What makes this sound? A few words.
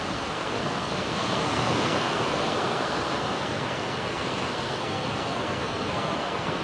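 surf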